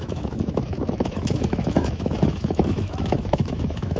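A herd of horses galloping past on a sandy track: a rapid, irregular clatter of many overlapping hoofbeats.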